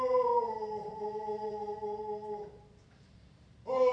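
A single voice chanting a long, steady held note that sinks a little in pitch about a second in and stops a little before three seconds. After a brief pause, a new held note starts just before the end.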